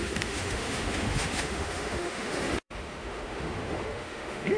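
Vehicle driving on a rough back road, heard from inside: a steady rumble of road and wind noise, dropping out for an instant a little under three seconds in and quieter afterwards.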